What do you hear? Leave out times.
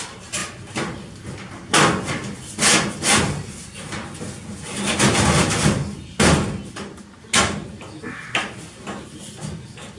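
Sheet-metal duct section being wiggled by hand into S-cleats on an overhead trunk: an irregular series of sharp metallic bangs and clatters.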